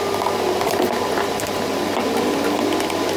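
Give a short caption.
Scattered small clicks and taps of hand work: a plastic cable-clamp strain relief being fitted and screwed down inside a 13-amp socket body with a small screwdriver.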